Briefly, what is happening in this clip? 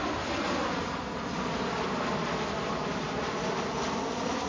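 Turbofan engines of Boeing 737 airliners on approach passing low overhead: a steady jet-engine noise with the swirling, sweeping phasing of a flyover.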